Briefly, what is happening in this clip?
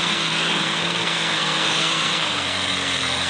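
Case IH light super stock pulling tractor under full power as it pulls the sled down the track, engine running flat out.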